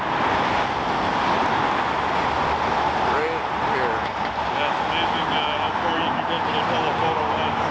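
Steady city-street traffic noise as a line of cars, among them a lime-green BMW M4 coupe, pulls away and drives past. There are faint voices about three and a half seconds in.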